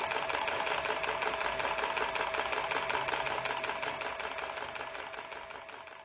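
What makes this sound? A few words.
small machine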